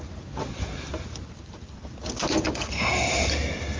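Plastic wiring-harness connector being pulled off the fuel pump module, with one sharp plastic click about two and a half seconds in, followed by a brief rustle of handling.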